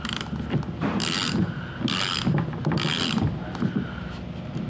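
Ratchet wrench turning a part of a power steering rack left and right, in about four short bursts of clicking and metal-on-metal grinding.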